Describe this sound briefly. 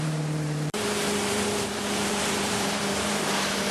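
Speedboat engine running steadily at speed, heard from aboard the boat under the rush of its wake and the wind.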